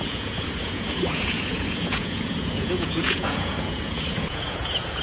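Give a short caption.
Night insect chorus: crickets trilling in a steady high-pitched drone, over a low rumble of outdoor background noise.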